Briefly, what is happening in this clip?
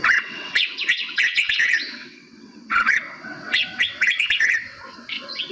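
Several caged songbirds singing and chirping in quick, overlapping phrases, with many short sharp notes.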